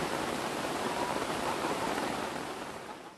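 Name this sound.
rain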